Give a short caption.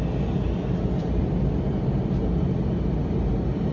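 Steady low roar of a jet airliner's engines and airflow heard inside the cabin during descent, with a low hum running through it.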